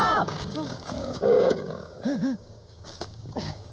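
A big cat's roar, loudest about one and a half seconds in, after a brief startled shout at the very start.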